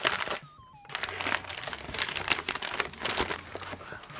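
Brown paper packaging bag crinkling and rustling in irregular bursts as it is handled and opened, with a short lull about a second in.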